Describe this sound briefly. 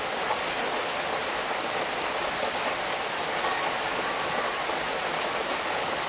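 Steady rain falling on leafy trees and garden plants: an even, unbroken hiss.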